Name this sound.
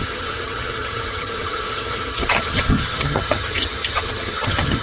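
wood lathe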